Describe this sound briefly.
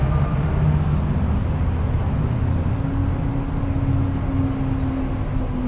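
Road traffic outside: a steady low rumble of passing vehicles with an engine hum that drifts slightly in pitch. It starts abruptly after a brief dropout at an edit.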